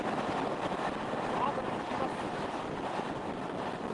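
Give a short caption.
Passenger train running along the line at speed, heard from the carriage window: a steady rumble of wheels on rails with rushing air.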